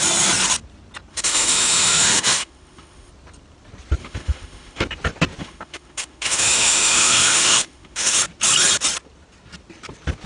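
Power drill run in five short bursts of up to about a second and a half, drilling through a timber batten into the wall, with small knocks and clicks between the bursts.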